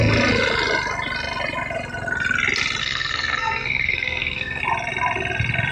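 A 150cc GY6 scooter's single-cylinder four-stroke engine dropping back as the rider slows, then running low and steady near idle. A single sharp click about two and a half seconds in.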